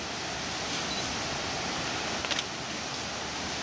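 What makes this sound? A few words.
wind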